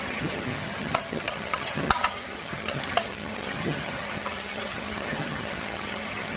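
Metal spoon scraping and clinking against a stainless steel thali while scooping biryani, with a cluster of sharp, briefly ringing clinks in the first half. A steady fan hum runs underneath.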